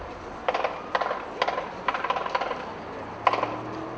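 Short clattering knocks and rattles, irregular, about one or two a second: percussion and field equipment being handled and set up.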